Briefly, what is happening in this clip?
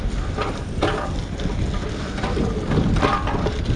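Wind buffeting the microphone as a bicycle rolls over a gravel car park.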